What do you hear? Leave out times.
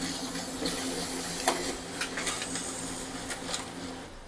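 HP LaserJet laser printer feeding and printing a page.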